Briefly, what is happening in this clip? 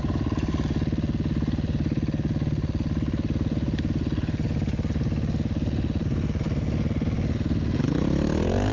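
Yamaha dirt bike engine running steadily.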